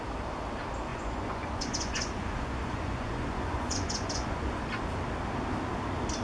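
A small bird chirping in short high notes: two quick runs of three, about two seconds apart, then a single note, over a steady low background rush.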